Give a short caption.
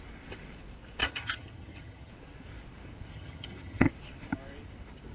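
Fishing tackle clicking and clinking at the boat's metal rail as mackerel are jigged and swung aboard.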